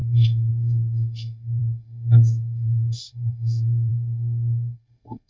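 A hip-hop beat playing: a deep, sustained bass tone with a sharp high hit about once a second. The bass drops out briefly near the end.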